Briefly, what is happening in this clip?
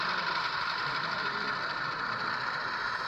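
Model train running close by.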